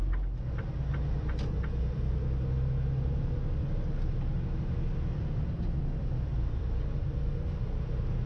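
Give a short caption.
Steady low rumble of a truck under way, heard from inside the cab.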